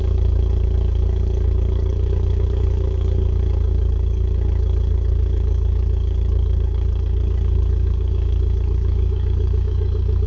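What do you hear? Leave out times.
2012 MINI Coupe John Cooper Works' turbocharged 1.6-litre four-cylinder engine idling steadily shortly after a cold start.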